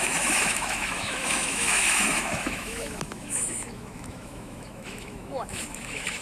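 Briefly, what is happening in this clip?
A person splashing in waist-deep water, dropping in and thrashing.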